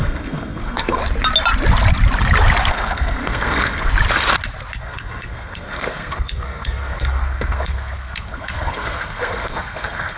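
Hatchet chopping a small piece of wood into kindling: a run of sharp knocks, about two or three a second, starting about four seconds in.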